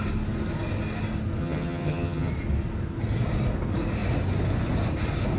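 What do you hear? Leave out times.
Komatsu PC220LC excavator's steel crawler tracks clanking and squealing on the steel deck of a lowbed trailer as it crawls along, with its diesel engine running underneath. The clanks come in a steady irregular run, with high thin squeals.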